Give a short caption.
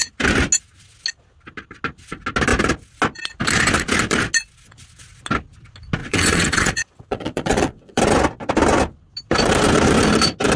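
Body hammer working the sheet-steel fender of a 1936 Chevy pickup in repeated short bursts of blows, knocking dents flat with hammer and dolly. Between the bursts a hand rubs across the metal, feeling for high and low spots.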